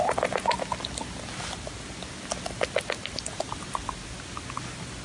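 Elderly Silkie rooster drinking from a small hand-held cup, faint. At first there are soft squeaky rising vocal sounds mixed with little clicks. Then, about two to three and a half seconds in, a quick run of light clicks and taps as his beak dips into the cup.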